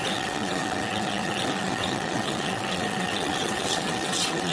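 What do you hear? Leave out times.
Electric dough-beating machine running steadily, its motor and drive giving a constant hum with a fast, uneven clatter as the turning shaft churns cooked rice-flour dough for vermicelli in a metal bowl.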